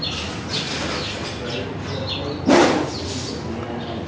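Small birds chirping in short, high, repeated notes. One loud, sudden noise comes a little after the middle.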